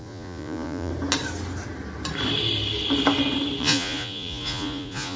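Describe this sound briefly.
Metal ladle stirring chickpea curry in a stainless steel kadai, clinking against the pan several times.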